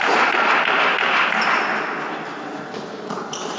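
Badminton rackets striking a shuttlecock in a fast doubles exchange: six crisp hits, about three a second, echoing in a sports hall. The rally stops about one and a half seconds in.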